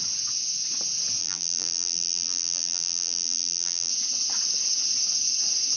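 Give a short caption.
A dense chorus of insects in the trees, a steady high-pitched drone that runs without a break, with faint footsteps on the stone path underneath.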